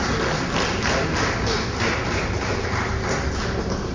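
Light, scattered applause from a small audience, a few people clapping in quick, uneven claps.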